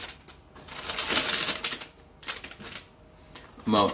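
Quick clicks and rustling from something being handled, loudest between about one and two seconds in.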